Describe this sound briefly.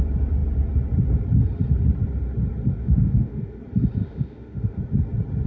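Low rumble and irregular dull thumping of a passing freight train, a JR Freight EH500 electric locomotive hauling Koki 100-series container wagons.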